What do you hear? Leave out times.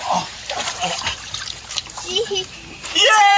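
Water splashing as a man wades through shallow lake water.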